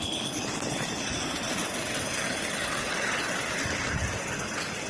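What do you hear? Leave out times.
Live-steam Forney model locomotive running on its track.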